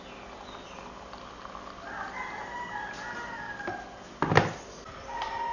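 Rooster crowing in the background: one long wavering crow starting about one and a half seconds in, and a shorter call near the end. A single loud thump comes shortly after the crow ends.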